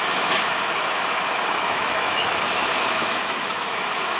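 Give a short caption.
Steady street and engine noise, an even hiss with faint steady tones that hardly changes in level.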